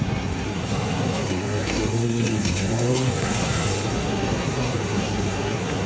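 Commercial centrifugal juicer running, its motor and spinning basket grinding produce as it is pushed down the feed tube, louder through the middle.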